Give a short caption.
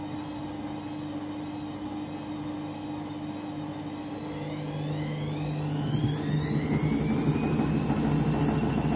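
Front-loading washing machine during an interim spin. The motor hums steadily.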